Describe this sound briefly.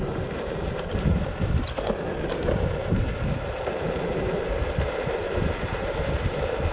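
Scooter riding along a road, its motor running steadily, with wind buffeting the microphone.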